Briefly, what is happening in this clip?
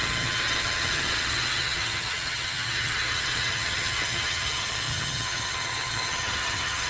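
Power drill spinning a round scrubbing brush over a fabric vehicle seat, with a steady motor whine and hiss throughout.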